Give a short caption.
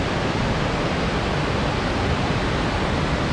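Steady rushing of a large waterfall, the Krka river cascading over its travertine steps.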